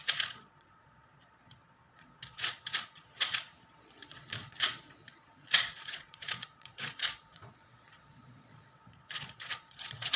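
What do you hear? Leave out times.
Layers of a plastic 5x5 puzzle cube turned rapidly by hand.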